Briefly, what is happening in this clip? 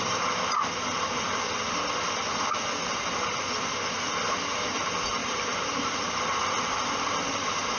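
Hoover Dynamic 1400 washing machine with its drum at rest, giving a steady low hiss.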